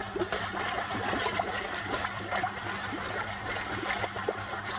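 Water bubbling and trickling in a koi fry tank's moving-bed filter barrel of K1 media, stirred by an air line, with a low steady hum underneath.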